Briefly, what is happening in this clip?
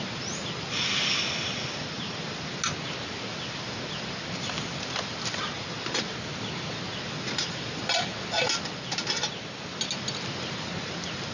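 Scattered sharp clicks and knocks of a small camping kettle, plastic water bottle and portable gas stove being handled.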